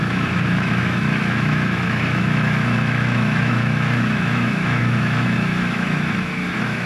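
Food processor motor running steadily, its blade churning a crumbly pasta dough that has not yet come together into a ball.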